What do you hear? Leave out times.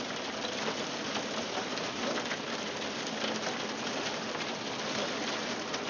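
Heavy storm rain driving against a window pane: a loud, steady hiss with a dense patter of drops striking the glass.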